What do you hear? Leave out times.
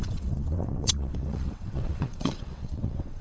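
Irregular knocks and clatters as a freshly landed fish thrashes and is grabbed in the boat, over a heavy low rumble on the microphone.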